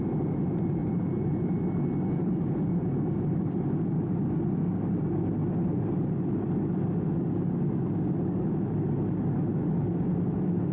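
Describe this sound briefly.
Steady drone of a Fokker 70's rear-mounted Rolls-Royce Tay turbofan in flight, heard from inside the cabin right beside the engine.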